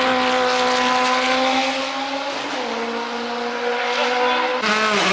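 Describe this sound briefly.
Racing car engines running hard on a hill climb. A high-revving note holds and steps between pitches as gears change.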